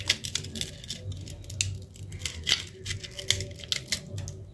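Parts of a dismantled Nokia 1209 phone being handled: small plastic and metal pieces, the keypad sheet among them, make irregular clicks and light rattles that thin out near the end.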